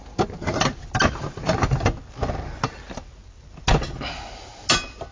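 Scattered sharp clicks and knocks from handling an outdoor air-conditioner disconnect box, its cover being opened to shut off power to the unit.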